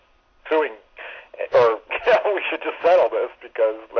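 Men talking, their voices thin and cut off at the top, as if over a telephone line.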